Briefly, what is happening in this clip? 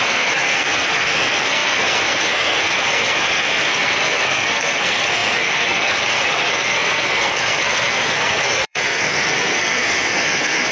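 Mountain stream rushing and splashing down a steep rocky cascade of white water, a steady even rush.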